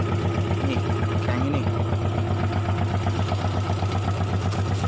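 Fishing boat's engine idling with a steady, rhythmic throb.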